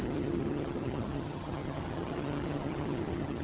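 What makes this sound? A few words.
light aircraft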